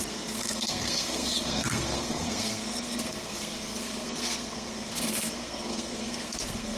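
A handful of light, scattered clicks and knocks as hands handle tools and RC truck parts on a cardboard-covered workbench, over a steady low hum.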